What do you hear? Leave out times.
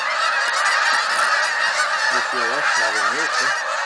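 A large flock of Canada geese honking, many calls overlapping in a dense, unbroken chorus as the birds fly in and land.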